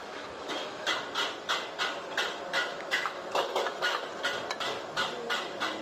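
Metal spatula striking a wok again and again, about three sharp clangs a second.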